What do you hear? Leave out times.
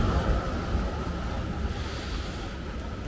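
A tram passing close by.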